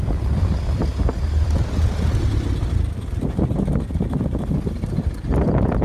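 Ford Model T's four-cylinder engine running as the open car drives along, with road noise and wind buffeting the microphone. It grows louder near the end.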